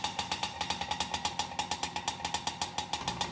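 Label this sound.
engine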